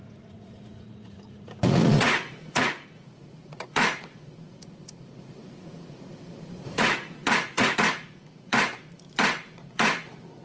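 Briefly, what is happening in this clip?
Gunshots at an indoor shooting range, echoing off the range walls.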